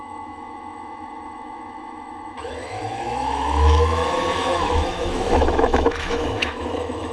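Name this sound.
drone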